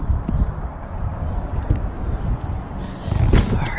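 Low wind rumble and handling noise while a cardboard box is carried by hand, with a short knock about three and a half seconds in as the box is set down on the asphalt.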